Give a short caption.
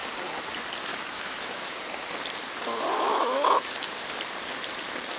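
Hens clucking and squawking as they crowd in to peck at an ear of corn held out by hand.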